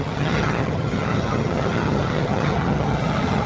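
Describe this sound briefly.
Boeing 737-800's CFM56-7B jet engines on final approach, gear down.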